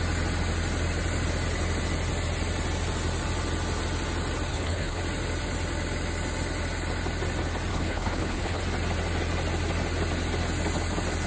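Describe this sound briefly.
Harvest machinery engine running steadily: a deep, even drone with a constant rushing noise over it.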